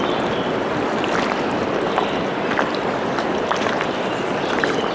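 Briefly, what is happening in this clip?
Small waves lapping in shallow lake water, a steady watery wash with scattered little splashes and drips.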